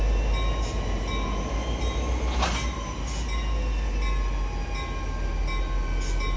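NJ Transit F40PH-2CAT diesel locomotive running beside the train with a steady deep rumble, faint thin high squeals drifting in pitch over it. A single sharp clank comes about two seconds in.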